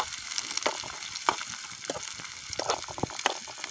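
Chopped onions frying in oil in a small steel frying pan: a steady sizzle, with scattered irregular clicks and scrapes from a metal spoon stirring in the pan.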